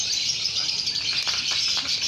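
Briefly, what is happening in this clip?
Many young lovebirds chattering and trilling at once during a contest round: a dense, continuous high-pitched twittering with no break.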